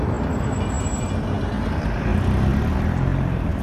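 Street traffic noise: a steady low rumble of motor vehicles running, with a faint thin high whine for about a second near the start.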